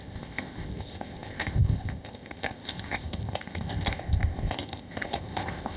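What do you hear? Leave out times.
German Shepherd dogs gnawing and crunching on bones, a scatter of short sharp crunches and clicks.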